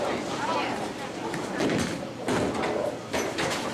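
Bowling alley din: a crowd of voices chattering, with several sharp knocks of bowling balls and pins from about two seconds in.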